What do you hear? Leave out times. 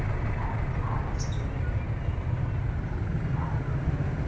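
Street traffic: a steady low engine rumble from vehicles on the road.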